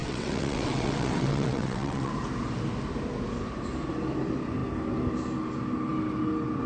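Rumble of a passing vehicle, with a steady whine that comes in about two seconds in and holds.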